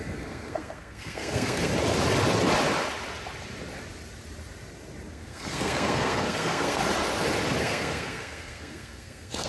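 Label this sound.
ocean waves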